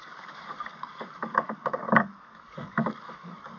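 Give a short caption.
Water splashing and dripping around a fishing kayak, with knocks and clicks of paddle and gear against the hull, as a hooked fish is played and brought to a landing net.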